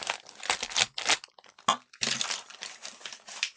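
Crinkling and rustling of packaging and fabric pencil cases being handled, an irregular run of crackles and rustles that stops just before the end.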